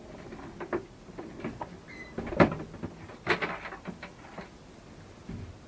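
Scattered light clicks, knocks and rustles of a car's interior wiring harness being handled and laid along the bare metal floor, with one sharper knock about two and a half seconds in.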